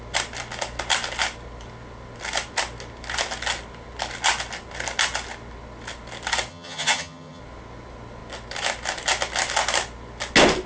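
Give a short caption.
3x3 speedcube being turned fast during a timed solve.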